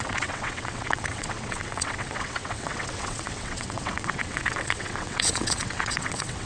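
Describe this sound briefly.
Campfire crackling and popping, with steady sizzling from a frying pan set over the flames.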